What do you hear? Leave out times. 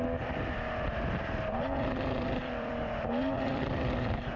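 Toyota GR Supra's B58 3.0-litre turbocharged inline-six, fitted with an MXP catted downpipe and the stock catback exhaust, heard right at the exhaust tip while driving.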